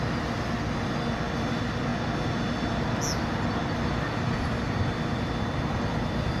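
Steady mechanical running of a crane's engine, an even low drone with no change in pitch.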